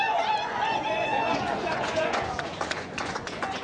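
Rugby players and sideline spectators shouting and calling out during open play, with a patter of short knocks from players' feet and bodies as the tackle goes in during the second half.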